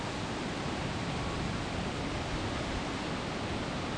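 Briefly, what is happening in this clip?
Steady rush of water running down the slides and their outlet channels into a splash pool.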